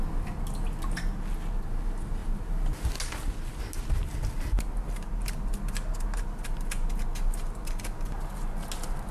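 Soft paper-towel patting, then scattered small clicks and crackles of wooden chopsticks and cooked king crab shell as meat is picked out of the knuckles. There is a single thump about halfway through, over a steady low hum.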